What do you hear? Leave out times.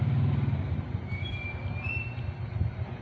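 A motor vehicle passing by.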